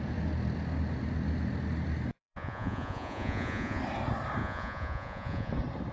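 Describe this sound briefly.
Cabover semi-trucks passing along roads and highways, with diesel engine and tyre noise.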